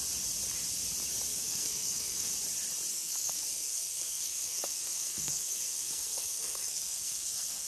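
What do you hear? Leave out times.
Steady high-pitched insect chorus, an unbroken shrill hiss with no rise or fall, with a few faint ticks.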